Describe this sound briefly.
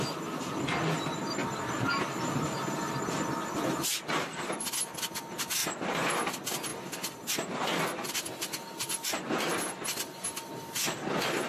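Forging hammer striking a red-hot steel billet on the anvil, upsetting it flat.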